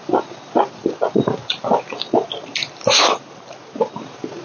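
Close-miked eating sounds of a person chewing a mouthful of rice: wet chewing and lip-smacking in short, irregular bursts, with one louder, longer breathy sound a little past three seconds in.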